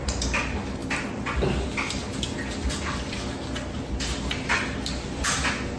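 Close-miked eating sounds from a seafood boil: an irregular run of short wet clicks and crackles of chewing and handling food.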